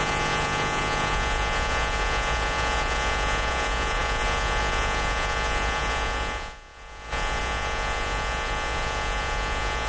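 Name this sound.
electrical hum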